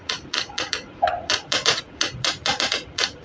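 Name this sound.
plastic toys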